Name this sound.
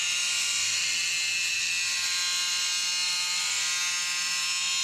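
power tool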